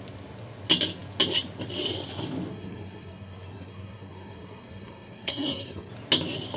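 Metal spatula knocking and scraping against a wok while scooping stir-fried food onto a plate: two sharp clinks about a second and a half and one and a half seconds in, a short scrape, then two more clinks near the end.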